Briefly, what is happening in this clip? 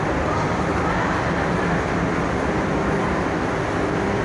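Steady background din of a railway station walkway, a constant hum and rush with faint, indistinct voices.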